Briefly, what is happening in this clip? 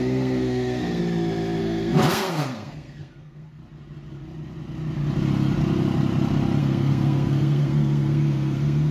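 Triumph Speed Triple's three-cylinder engine idling steadily through an aftermarket carbon-fibre end can.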